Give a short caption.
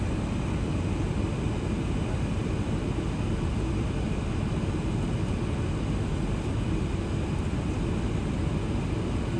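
Steady low cabin roar inside a Boeing 737 MAX 8 on approach, from its CFM LEAP-1B turbofans and the airflow over the fuselage, heard from a window seat beside the wing.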